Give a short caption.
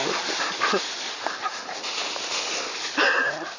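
Dry fallen leaves rustling and crunching as a standard poodle bounds through a leaf pile.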